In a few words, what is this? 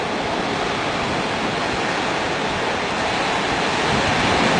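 ocean waves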